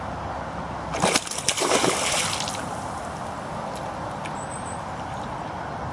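A small hooked pike thrashing at the water's surface: a quick burst of splashes about a second in, lasting a second or so, over a steady background hiss.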